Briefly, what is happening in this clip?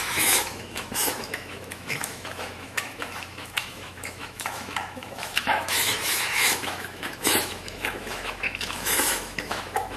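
Close-up chewing and biting of chili stir-fried octopus and rice, with wet mouth sounds, and now and then chopsticks clicking against a stainless steel bowl.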